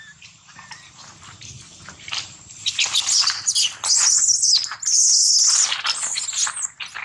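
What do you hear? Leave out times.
Baby macaque screaming in distress.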